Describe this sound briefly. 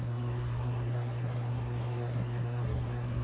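Nutone high-velocity ceiling exhaust fan running, a steady low hum with a rush of air, heard close up at its grille.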